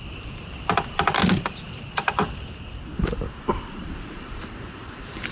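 Irregular sharp clicks and knocks from fishing tackle being handled in a boat, several in quick succession about half a second in and again near the middle, over a faint steady hiss and a thin high tone that fades out.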